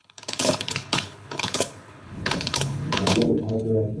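A run of about nine sharp, irregular clicks and taps, typing-like in rhythm, over a low hum that comes in about halfway.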